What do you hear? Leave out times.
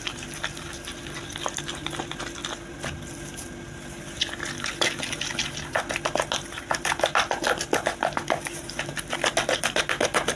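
Plastic spoon stirring a thick, wet herbal paste in a plastic bowl.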